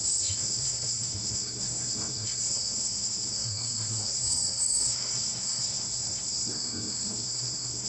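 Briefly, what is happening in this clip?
Insects chorusing in a steady, high-pitched buzz that holds without a break, with a few faint clicks beneath it.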